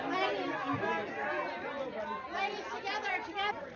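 Several people talking at once: a steady murmur of overlapping chatter with no single clear voice.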